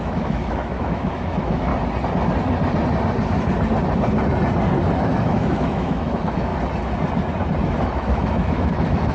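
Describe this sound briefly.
Express passenger train passing at speed behind an EMD WDP-4 diesel locomotive with a WAP-7 electric piggybacked.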